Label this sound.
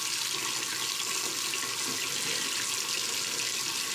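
water tap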